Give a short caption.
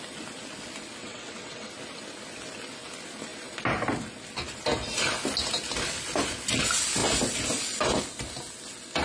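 Crab pieces sizzling in a wok.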